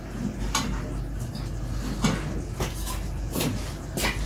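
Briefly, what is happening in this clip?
Knife chopping tomatoes on a plastic cutting board.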